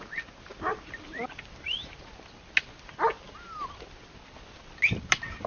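Scattered short animal calls from around a grazing goat herd, with a few quick bird-like chirps and two sharp clicks. Near the end a rough rustling sets in, like footsteps over rocky ground.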